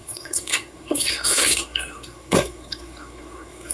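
Wet mouth sounds of someone eating fried chicken: chewing and lip smacking, a few short moist smacks. The loudest comes about one and a half seconds in and a sharp one about two and a half seconds in.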